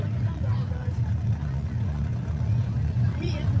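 Several race car engines idling together on the track, a steady low drone with no revving, under faint voices.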